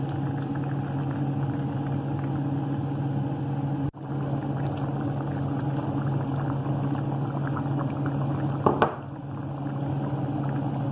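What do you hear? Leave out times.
Chicken stew simmering in a pot on the stove, a steady bubbling over a constant low hum, with a few sharp clinks against the pot.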